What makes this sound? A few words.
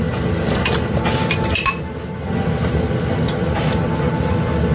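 pot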